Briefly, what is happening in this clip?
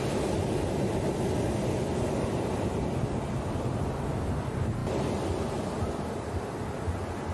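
Ocean waves breaking and washing up on a sandy beach: a continuous rush of surf that swells and eases a little as the breakers come in.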